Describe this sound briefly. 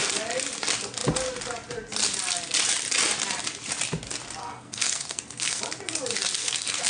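Foil trading-card pack wrappers crinkling and rustling as packs are torn open and handled, in repeated bursts with short pauses.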